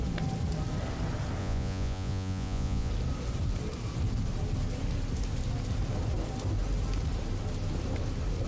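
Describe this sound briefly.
Steady rain with low rumbling thunder.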